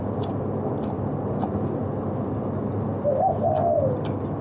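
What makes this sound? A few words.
bird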